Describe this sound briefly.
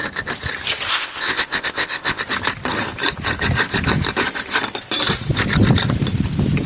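Metal scraper blade scraping flaking epoxy off a solar panel's glass in quick, repeated back-and-forth strokes.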